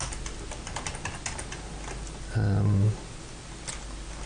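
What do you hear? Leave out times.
Computer keyboard typing: faint, irregular key clicks.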